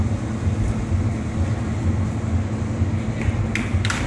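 Steady low hum of a large indoor competition hall. Near the end, a quick run of sharp clicks begins.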